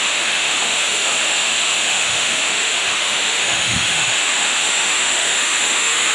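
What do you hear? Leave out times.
Steady rush of a waterfall pouring down a rock face into a shallow pool.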